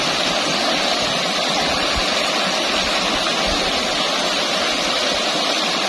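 Shallow river water rushing steadily over a rippling riffle.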